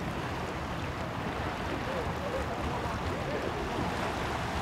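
Outdoor town ambience: a steady wash of background noise with faint, indistinct voices in the distance.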